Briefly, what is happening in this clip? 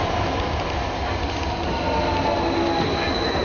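Vienna U6 metro train running, heard from inside the car: a steady rumble of wheels on rail with a wavering squeal.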